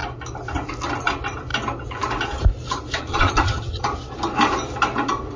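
Cockatiel moving about its wire cage: faint, irregular clicks and taps of beak and feet on the bars and perch, with one soft thump midway.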